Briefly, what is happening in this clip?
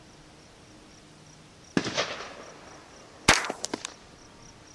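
Ruger 10/22 semi-automatic .22 LR rifle firing single shots.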